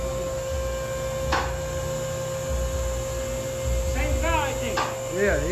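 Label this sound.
hum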